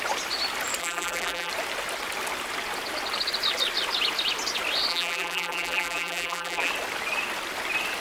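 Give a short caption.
Shallow woodland stream running steadily over rocks. Small songbirds sing over the water on and off, in quick trills and short runs of repeated chirps.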